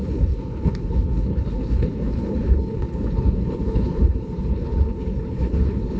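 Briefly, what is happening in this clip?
Airbus A320neo cabin noise while taxiing: a loud, steady low rumble with a thin, steady whine held above it.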